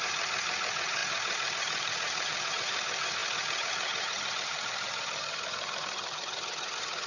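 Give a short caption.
Stage-2-tuned Audi A6 C6 3.0 TDI V6 turbodiesel being revved a few times, its pitch rising and falling, with a high turbo whistle following the revs.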